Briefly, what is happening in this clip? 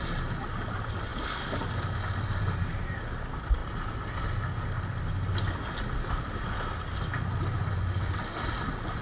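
Wind and water noise aboard a boat at sea.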